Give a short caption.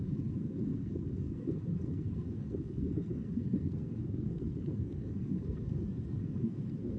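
Steady, muffled underwater ambience: a deep, continuous rumble with faint steady tones above it and no distinct events.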